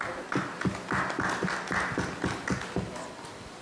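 Brief applause from a few people clapping, about three or four claps a second, dying away about three seconds in.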